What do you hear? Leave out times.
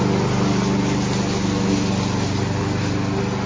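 Yardworks self-propelled gas lawn mower running steadily while cutting grass.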